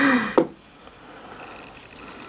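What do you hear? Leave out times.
Makeup products being handled and packed back into a wooden drawer.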